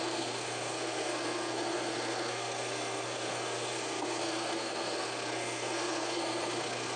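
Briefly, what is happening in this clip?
Wood lathe running with a flat hand file scraping against spinning aluminum bar stock.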